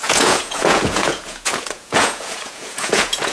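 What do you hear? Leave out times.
Vertx backpacks and sling bags thrown one after another onto a pile on a bed.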